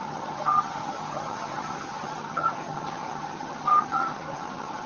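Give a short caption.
Phone keypad dialing tones: about nine short two-tone touch-tone beeps, one per key pressed, at an uneven pace as a phone number is entered. Near silence between the beeps.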